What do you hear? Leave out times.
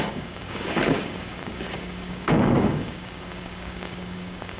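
A few knocks and thumps of objects being handled.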